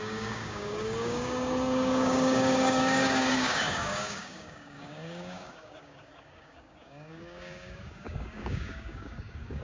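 Snowmobile-engine-powered homemade dune buggy under throttle, its engine pitch climbing and holding high, loudest about two to three seconds in. The engine then drops back and turns quieter with a wavering pitch, and revs up again near the end.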